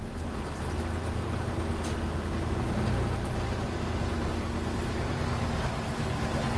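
Scania N94UB single-deck bus heard from inside the saloon while under way: a low, steady engine hum over road noise. It grows louder over the first few seconds, then holds level.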